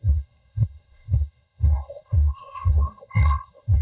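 Soft low thuds repeating about twice a second, with a few faint thin tones in the second half.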